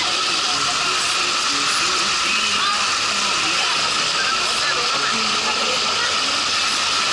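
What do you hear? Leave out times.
Water rushing steadily down a water slide's flume, a loud continuous hiss.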